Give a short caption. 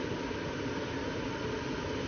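Golf cart driving along steadily: an even running noise of the cart, its tyres and the wind, with a faint steady whine.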